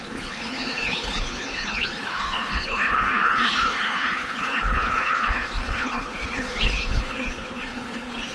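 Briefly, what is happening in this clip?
Honey bees buzzing around a hive entrance, a steady low hum, with birds chirping and chattering throughout in quick runs of short calls.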